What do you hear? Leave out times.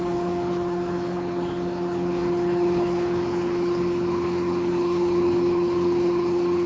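A circle sawmill running steadily with the big circular blade spinning free, not cutting. Its power unit and blade give a constant, even hum.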